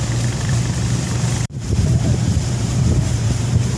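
Steady drone of a Mahakam river-taxi boat's engine under way, mixed with wind and water noise. The sound drops out sharply for an instant about one and a half seconds in, then the same drone resumes.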